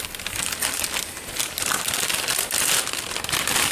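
Plastic mailer packaging crinkling and rustling as it is handled and the wrapped item is pulled out. The crinkling comes and goes unevenly and is loudest about three seconds in.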